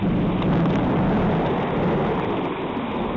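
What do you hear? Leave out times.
Heavy rain mixed with hail pelting down, a loud, dense hiss of impacts.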